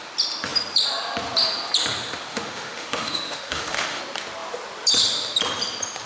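Basketball bouncing irregularly on an indoor court, mixed with frequent short, high sneaker squeaks on the gym floor and players' voices.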